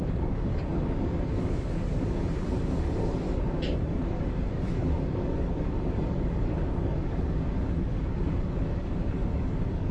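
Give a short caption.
Passenger train running with a steady rumble, its horn sounding long single-pitch blasts: one ends just as the sound begins.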